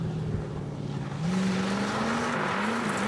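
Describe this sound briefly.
Car engine being revved hard, its pitch climbing and dropping again and again, over steady tyre noise on the dirt road.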